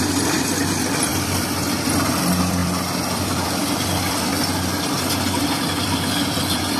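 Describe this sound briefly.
Rice combine harvester running as it cuts and threshes ripe rice.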